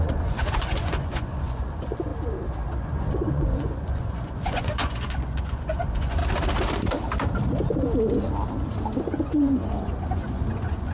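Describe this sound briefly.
Domestic pigeons cooing in their nest boxes, low repeated coos.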